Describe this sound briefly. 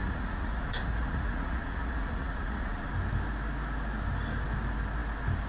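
Steady low hum and hiss of the recording's background noise.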